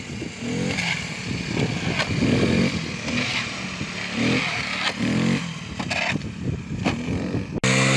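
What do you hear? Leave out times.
Piaggio Zip 4T scooter's small four-stroke engine revving up and down over several edited takes.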